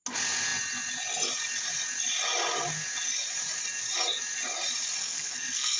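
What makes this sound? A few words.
wood lathe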